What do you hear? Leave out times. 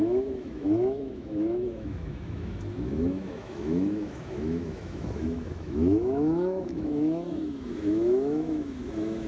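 Car engine revving up and dropping back over and over as the car drifts on snow.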